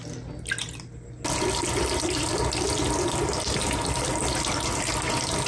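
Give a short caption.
Water splashing and sloshing in a sink in short bursts with quiet gaps as a tiny kitten is washed by hand.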